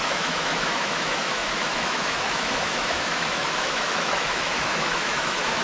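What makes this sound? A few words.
stream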